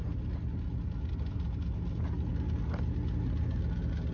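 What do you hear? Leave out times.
The 1968 Dodge D300 tow truck's engine running steadily, warming up after a cold start.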